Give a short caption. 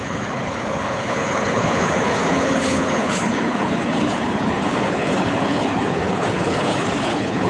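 Freight train passing close by.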